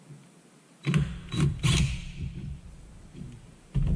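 Cordless quarter-inch impact driver running in short hammering bursts about one to two seconds in, driving bolts down on a skid-steer cooling-fan angle-drive gearbox housing; a heavier knock near the end.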